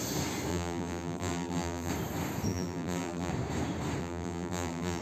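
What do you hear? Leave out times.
Freight train wagons rolling past steadily with a rhythmic clickety-clack of wheels over rail joints.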